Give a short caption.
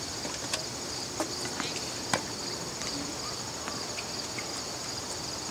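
Steady high-pitched chorus of insects from the surrounding trees, with a few sharp knocks scattered through it.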